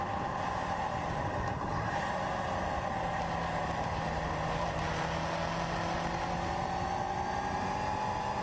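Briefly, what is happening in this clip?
Kawasaki Zephyr 750's air-cooled inline-four running at road speed, its engine note rising and falling through the bends.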